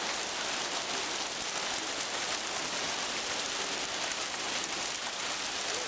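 Hail and heavy rain pelting down in a loud, steady hiss of countless small impacts on the ground, cars and roofs. The hailstones are getting bigger.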